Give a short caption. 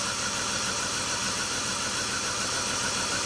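2004 BMW 325xi's 2.5-litre inline-six engine running steadily, with an even low pulse, while a compression gauge on cylinder four builds pressure.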